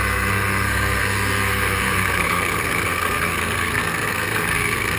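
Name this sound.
paramotor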